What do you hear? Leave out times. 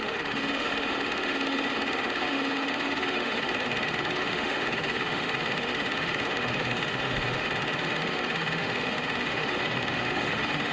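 Film projector running: a steady mechanical whir with a constant high tone over it.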